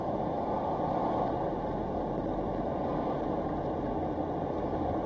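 Steady, low in-cabin noise of a car being driven in slow traffic, engine and tyres heard together through a dashcam's built-in microphone.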